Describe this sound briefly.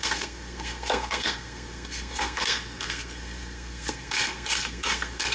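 Tarot cards being drawn one at a time from a hand-held deck and laid down in an overlapping row: crisp card clicks and slides in small irregular clusters, with short quiet gaps between.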